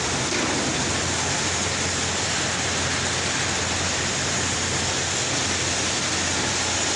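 Steady running noise of tea-factory processing machinery: a continuous even hiss with a low hum underneath.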